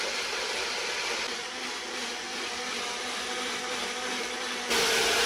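Bullet mixer grinder's motor running at speed, blending whole tomatoes, green chillies, salt and a little water into chutney with the wet-grinding blade. The steady whine gets clearly louder about four and a half seconds in.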